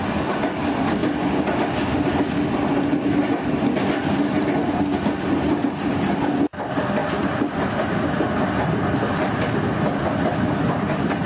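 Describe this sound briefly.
Passenger train running at speed: a steady rumble of wheels on the rails with clickety-clack from the rail joints.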